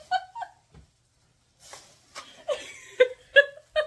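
A woman laughing in two bouts of short, rhythmic ha-ha bursts, with a pause of about a second between them. During the second bout a thin plastic shopping bag rustles as it is handled.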